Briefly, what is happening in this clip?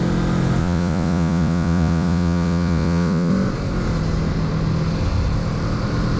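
2021 Kawasaki Z650's parallel-twin engine under way.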